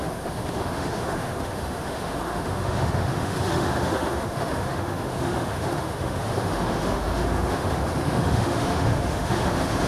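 Thunderstorm ambience: a steady low rumbling of wind that grows slightly louder, with a deeper rumble of distant thunder coming in about six and a half seconds in.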